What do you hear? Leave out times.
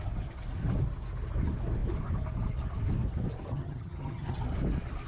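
Wind buffeting the microphone aboard a small boat: a continuous low rumble that jitters irregularly, with a faint hiss above it.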